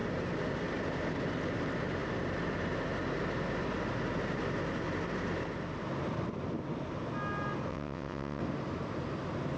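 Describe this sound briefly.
Semi-truck diesel engines running, heard as a loud, steady din with no distinct engine beat.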